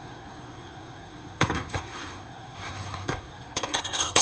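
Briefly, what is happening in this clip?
Spoons clinking and knocking against a nonstick frying pan while a cream sauce is stirred.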